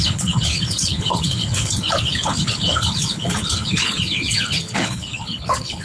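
Chickens clucking in short, scattered calls, with small sharp clicks among them.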